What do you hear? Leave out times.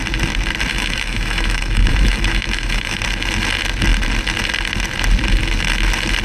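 Car driving on a rain-soaked road, heard from inside the cabin: a steady hiss of tyres on the wet surface over a low road rumble.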